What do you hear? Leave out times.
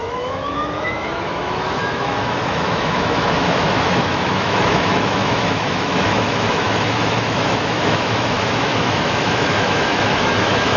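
Rimac Nevera's four electric motors whining under full throttle.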